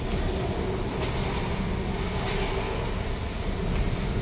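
Steady rumble of a French regional passenger train running, heard from inside the passenger carriage, with a faint steady hum.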